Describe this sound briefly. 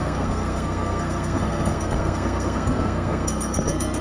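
Tuk-tuk (auto-rickshaw) engine running steadily while driving, heard from inside the open passenger cab.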